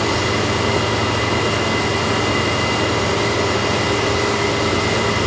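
Steady hum of a running electric machine, with a constant high thin whine over a low drone.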